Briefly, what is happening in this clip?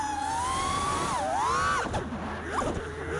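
A 5-inch FPV racing quadcopter's brushless motors whining as it flies freestyle. Several close tones swoop up and down together as the throttle is punched and chopped.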